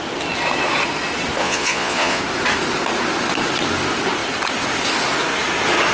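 About a dozen sharp, irregular clicks and light taps over a steady hiss: hands handling the plastic body of a wireless handheld microphone. The hiss grows louder near the end.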